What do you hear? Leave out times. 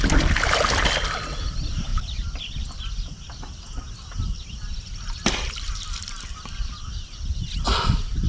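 Water splashing and sloshing against a small plastic boat as a swimmer moves at its side, dives under and resurfaces.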